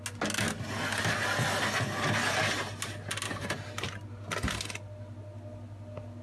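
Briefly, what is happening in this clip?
Clicks and knocks of a server system board being pressed down into a sheet-metal blade tray to seat it fully.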